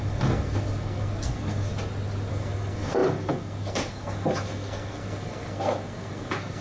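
Knocks and clatters of containers being moved about on low kitchen shelves, about six separate ones with the loudest a little past three seconds in, over a steady low hum.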